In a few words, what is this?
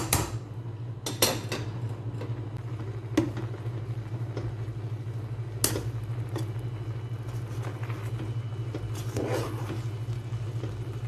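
cooking pot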